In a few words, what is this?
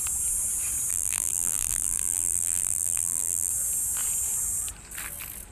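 insects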